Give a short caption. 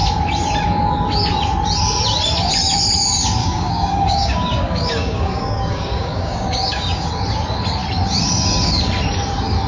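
Several small songbirds singing and calling in woodland, over a steady low rumble.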